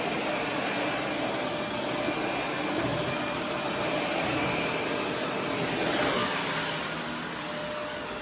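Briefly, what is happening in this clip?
Shark upright vacuum cleaner running steadily, pushed back and forth over carpet and picking up fluff and small grit, with a faint steady motor whine.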